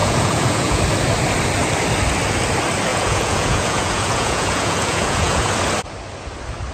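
A small rocky woodland stream rushing and splashing over boulders in a steady rush. About five and a half seconds in it cuts off abruptly to a much quieter forest background with faint rustling footsteps on a dirt trail.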